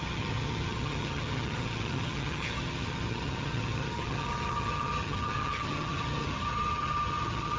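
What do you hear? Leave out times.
Truck-mounted concrete boom pump running steadily while pumping concrete, its engine droning with a high whine that comes and goes.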